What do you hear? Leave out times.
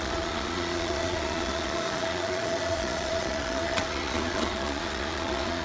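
Shark upright vacuum cleaner running while pushed back and forth over carpet: a steady motor whine over the rush of suction.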